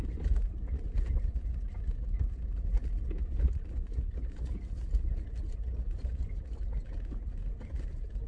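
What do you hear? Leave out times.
A vehicle driving on an unpaved dirt road: a steady low rumble from the engine and tyres, with frequent small knocks and rattles from the rough surface.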